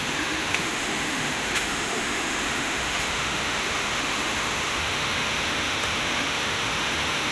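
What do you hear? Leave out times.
Heavy rain falling steadily, a dense even hiss.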